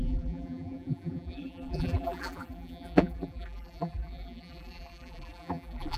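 Kayak paddling on a river: paddle strokes splashing in the water, with a few sharp knocks, the loudest about three seconds in.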